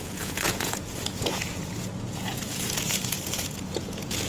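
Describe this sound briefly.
Plastic bubble wrap crinkling and crackling as hands handle and unwrap it from a cardboard parcel.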